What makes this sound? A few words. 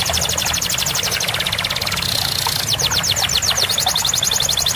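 songbird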